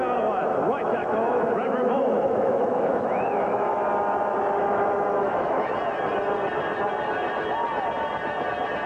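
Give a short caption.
An echoing voice over a stadium's loudspeakers, with some long held tones, over steady crowd noise.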